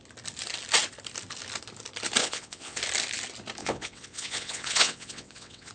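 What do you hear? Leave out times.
Foil wrappers of 2020-21 Panini Prizm Fast Break basketball card packs being torn open and crinkled by hand, in short irregular bursts.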